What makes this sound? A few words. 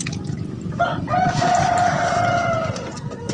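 rooster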